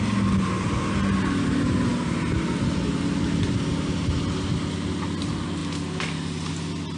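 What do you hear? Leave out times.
A car driving past close by.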